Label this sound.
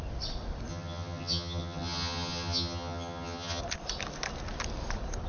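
outdoor ambience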